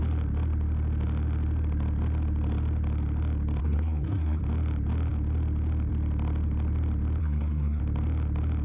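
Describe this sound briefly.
Snowmobile engines.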